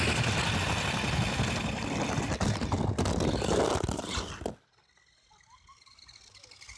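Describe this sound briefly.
Remote control car running flat out over cracked asphalt, heard from a phone mounted on its front.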